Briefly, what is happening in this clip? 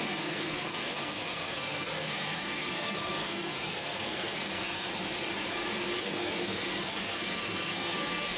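Tineco cordless stick vacuum running steadily as its floor head is pushed across a tile floor: an even rush of air with a thin high-pitched motor whine.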